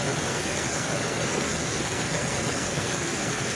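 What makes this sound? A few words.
stream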